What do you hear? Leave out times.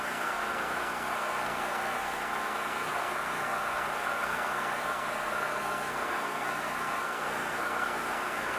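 Steady engine drone with a constant high whine, unchanging throughout.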